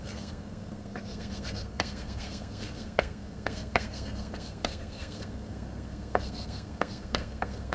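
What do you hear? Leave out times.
Chalk writing on a blackboard: faint, irregular taps and short scratchy strokes as words are written out, over a steady low hum.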